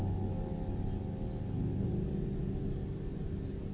Soundscapes > Nature
Text-AeoBert-Pad-pings-14
Here are a few edits from a long recording (12 hour) of storm Bert November 2024 here in central Scotland. The sounds are both the wind swelling on the harp in addition to the rain hitting the strings of my DIY electric aeolian harp. THis is a selection of short edits that reflect the more interesting audio moments captured.
aeolian, swells, moody, storm, pings, rain